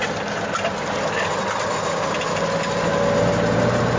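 Log truck's diesel engine running steadily, with road and cab noise, heard from inside the cab.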